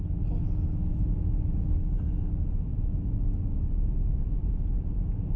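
Car driving on a road: steady low road and engine rumble heard from inside the cabin.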